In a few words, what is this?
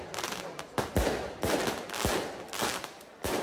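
fireworks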